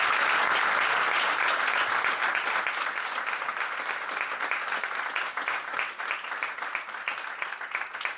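Audience applauding: a dense round of clapping that gradually thins into scattered individual claps and dies away near the end.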